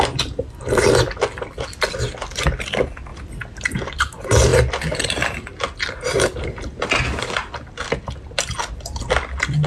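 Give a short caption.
Close-miked chewing and wet mouth sounds of a person eating spicy beef bone marrow, irregular smacks and clicks, with a metal spoon scooping the soft marrow out of sawn beef bone sections.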